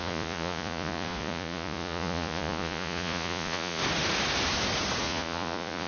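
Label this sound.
ocean waves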